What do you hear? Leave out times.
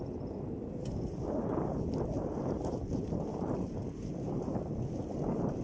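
Wind rushing over the microphone of a camera carried on a moving bicycle, with the rumble of the tyres on asphalt.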